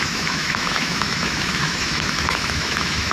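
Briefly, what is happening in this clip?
Irregular light ticks and taps over a steady hiss.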